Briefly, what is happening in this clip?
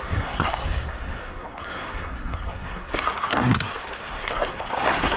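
Hands splashing and sloshing in shallow river water while pulling sticks out of a log jam, with sticks knocking and the river running.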